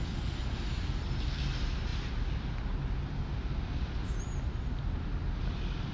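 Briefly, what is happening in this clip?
Steady low rumble of city traffic noise.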